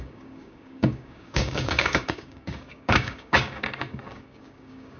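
Oracle cards being shuffled by hand: a handful of sharp taps and clacks of the cards against each other, with a short run of rustling about two seconds in, quieter toward the end.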